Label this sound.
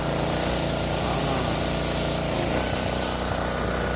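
pressure washer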